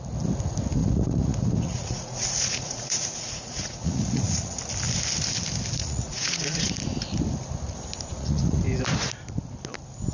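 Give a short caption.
Uneven gusts of wind buffeting a phone microphone, coming and going in low rumbles.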